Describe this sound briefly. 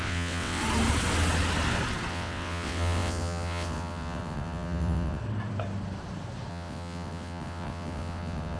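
Street traffic: car and truck engines and tyres rumbling as vehicles pass, swelling and fading.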